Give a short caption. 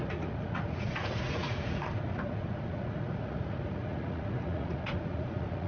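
A kitchen knife cutting cooked ribs apart in a disposable aluminium foil pan: scattered clicks and taps of the blade on foil and bone.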